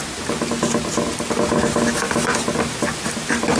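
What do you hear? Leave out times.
Fingers pressing and rubbing a glued paper sticker down onto a plastic toy trapdoor: soft scratchy rubbing and light ticks.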